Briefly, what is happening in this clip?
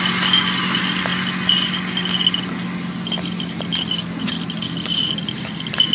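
Small bells on a hawk jingling in uneven bursts as the tethered bird flaps and shifts on the handler's hand, with scattered light clicks and a faint low steady hum underneath.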